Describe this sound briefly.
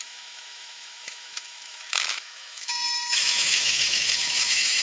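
Horizontal metal-cutting bandsaw cutting steel tubing: three loud hissing stretches that start and stop abruptly, over a steady high tone.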